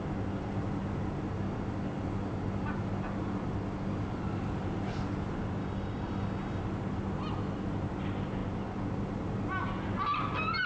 Brighton - Early Morning Seagulls
Seagulls, an early morning natural alarm clock